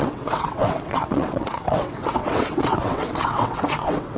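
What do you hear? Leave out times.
Close-miked crunching and chewing of refrozen freezer frost, a dense run of crisp, irregular crackles.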